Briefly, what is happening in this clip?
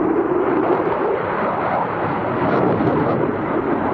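Jet fighter's engine noise during a display manoeuvre.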